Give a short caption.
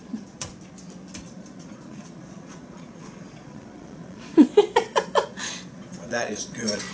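A metal spoon clinking a few times against a ceramic soup mug while soup is eaten from it, with a steady low hum underneath.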